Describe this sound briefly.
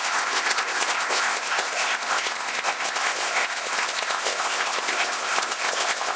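Large audience applauding: dense, steady clapping that keeps up at an even level without a break.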